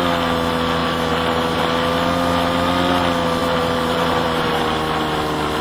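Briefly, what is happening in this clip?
Electric motor and propeller of an FPV model plane heard through its small onboard microphone: a faint, steady pitched drone.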